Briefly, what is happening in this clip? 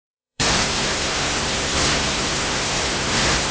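Loud steady static hiss filling the audio track.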